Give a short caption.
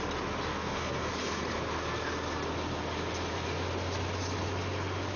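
Diesel engine of a Komatsu rigid dump truck running with a steady low drone over a constant noisy hiss.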